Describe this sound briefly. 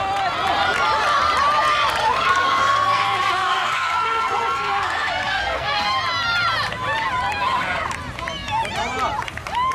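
Spectators shouting and cheering on cross-country runners, many voices overlapping with no break.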